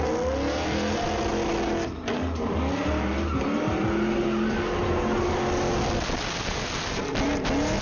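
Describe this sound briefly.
A car drifting in circles with its tires spinning and squealing. The engine revs climb again and again, rising in pitch and dropping back each time.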